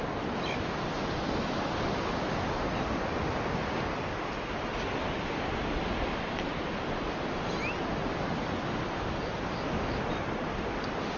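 Surf washing steadily onto a sandy beach, a continuous wash of breaking waves.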